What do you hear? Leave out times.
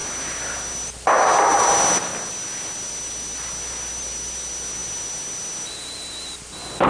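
Bodies hitting the dojo mat as aikido partners are thrown and take breakfalls.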